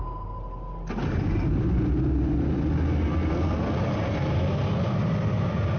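A steady high tone for about a second. Then, suddenly, a pack of racing outboard motors open up at full throttle as the powerboats launch from a standing dock start, their pitch rising as they accelerate away, and the engine noise holds loud after that.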